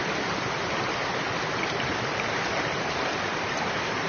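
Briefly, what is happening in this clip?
Shallow rocky stream rushing over stones, a steady rush of water.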